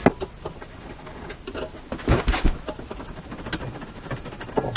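Handling noise of hand tools and a wooden block: a sharp click just after the start, then scattered light taps, knocks and rustling as tools are set down and the valve body is handled.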